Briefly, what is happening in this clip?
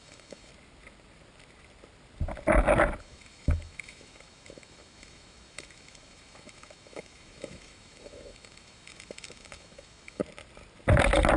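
Underwater camera: mostly faint.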